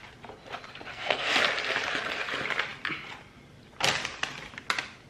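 Cardboard fast-food packaging being handled: a steady rustling and scraping as a sandwich box is opened, then a few sharp clicks and knocks as a fries carton is picked up and set about, starting around four seconds in.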